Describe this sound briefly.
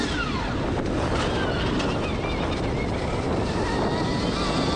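Stark VARG electric dirt bike's motor whining, its pitch falling early on and climbing again as the throttle is worked, under heavy wind rush on a helmet-mounted microphone.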